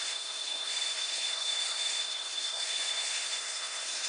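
Handheld electric paint spray gun spraying filler primer onto metal jack parts: a steady hiss with a thin high whine.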